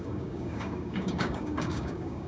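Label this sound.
elevator door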